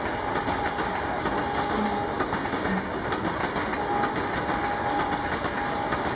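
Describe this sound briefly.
A freight train of BCNA covered wagons rolling past close by, its wheels clattering steadily over the rail joints, with a faint high tone that comes and goes.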